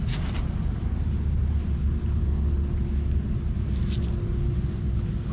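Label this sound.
petting tool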